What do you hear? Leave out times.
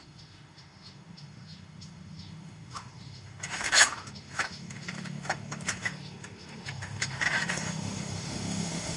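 Pieces of scrap steel being handled, with several sharp metal clanks and knocks that ring briefly.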